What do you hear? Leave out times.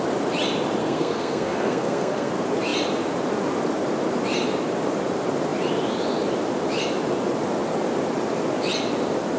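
Small birds calling with short, sharp chirps over a steady hush of wind in pine trees.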